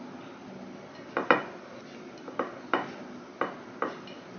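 Light clicks and clinks of a ceramic plate being handled on a stone countertop as rolled wraps are set down on it: about six short taps from about a second in, the second the loudest.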